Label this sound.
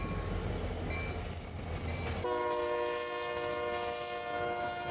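train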